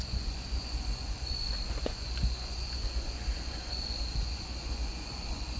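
Crickets trilling steadily in one continuous high-pitched note, with a low rumble underneath and a few faint ticks.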